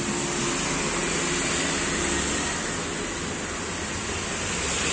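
Steady road traffic noise, with a vehicle engine hum that fades about halfway through.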